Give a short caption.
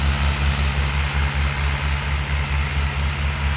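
Tractor diesel engines running steadily under load as they pull tine cultivators through tilled soil, a low drone with a slight pulsing beat.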